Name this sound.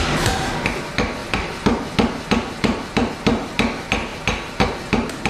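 hammer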